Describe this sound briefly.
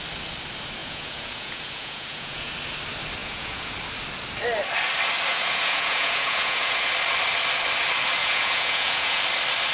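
Water spraying hard from a garden-hose nozzle fitted with a pressure gauge, played against a building wall and window in a water test for leaks.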